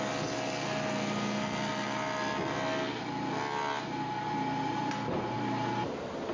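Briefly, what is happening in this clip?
Woodworking power tools at work.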